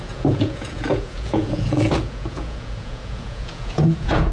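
A glass jar being set down on a wooden cupboard shelf among other bottles, with a series of knocks and rubs. Then the cupboard's wooden doors swing shut with two loud knocks close together about four seconds in.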